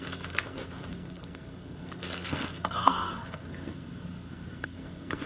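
Clear plastic wrapping and a paper instruction sheet rustling and crinkling as they are handled, in a few short spells, loudest about three seconds in, over a faint steady hum.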